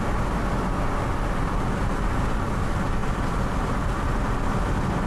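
Road traffic noise: cars driving past, a steady rumbling noise without pauses.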